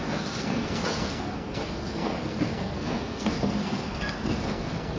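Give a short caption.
Pakistan Railways passenger coaches rolling past a departing train, their wheels clattering over the rail joints with a steady rumble and frequent irregular knocks.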